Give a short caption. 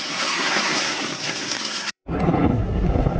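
Cut-together stretches of riding a Zero FXE electric motorcycle.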